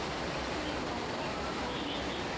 本福村, Hsiao Liouciou Island - Birds singing
Birds singing, Traffic Sound, Sound of the waves
Zoom H2n MS +XY